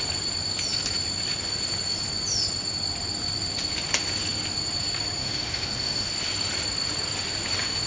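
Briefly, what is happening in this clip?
Insects droning steadily in a high, constant pitch, with a few short falling chirps and a sharp click or two from the tree.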